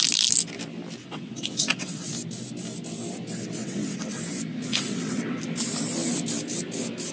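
Aerosol spray paint can hissing in short bursts: a louder burst of under a second at the start, then fainter, broken hissing.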